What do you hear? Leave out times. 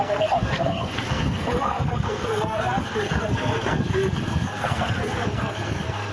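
Armored police vehicles' engines running as a convoy moves past at close range, a steady low rumble under people's voices talking and calling.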